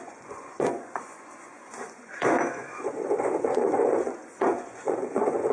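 Pestle pounding and grinding amla, neem and shikakai powders in a stone mortar, breaking the powder finer. A few sharp knocks, the loudest about two and a half and four and a half seconds in, with stretches of gritty scraping between them.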